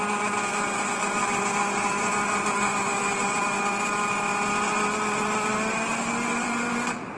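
MIG welding arc on a steel pipe held in a weld positioner: a loud, steady hiss with a steady hum under it, cutting off suddenly about seven seconds in as the arc is broken.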